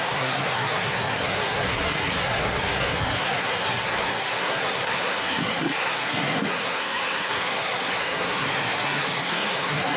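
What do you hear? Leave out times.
Steady outdoor vehicle noise in three stretches that change abruptly. First comes a moderate hum.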